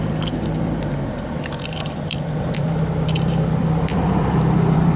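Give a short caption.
Pearls clicking and clinking against one another as fingers pick them out of freshwater mussel flesh, with small wet scrapes of the mussel meat.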